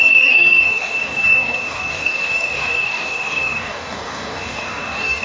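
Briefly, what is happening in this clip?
Freight train of intermodal well cars rolling through a curve, wheel flanges squealing over the steady rolling noise.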